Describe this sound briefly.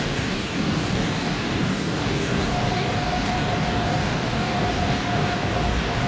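PKP Intercity passenger train pulling into a station platform: a steady rumble of coaches rolling past.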